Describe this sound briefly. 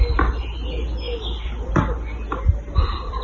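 Tennis ball knocked off a racket's strings in short punch volleys.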